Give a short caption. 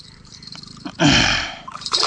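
Fishing reel drag clicking in short spells as a large tra catfish pulls line out against the rod.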